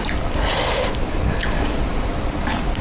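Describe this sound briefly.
Close-miked chewing of mouthfuls of Shin Ramyun noodles, with small wet clicks of the mouth.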